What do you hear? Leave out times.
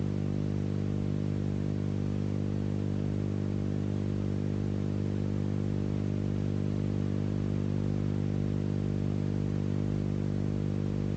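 Steady low buzzing hum with faint hiss over it, unchanging throughout: the hum and noise of an old film soundtrack rather than any sound from the pictures.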